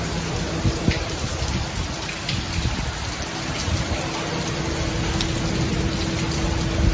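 Heavy rain pouring steadily onto concrete ledges and a paved lane, an even hiss. A low rumbling swell rises near the end.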